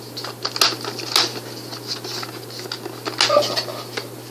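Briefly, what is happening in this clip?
Foam darts being loaded into Nerf blasters, in sped-up footage: scattered sharp plastic clicks and short bursts of clattering, over a steady low hum.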